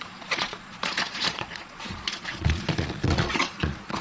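Packaging crinkling and rustling in short, irregular bursts as accessories are taken out of an action camera's box.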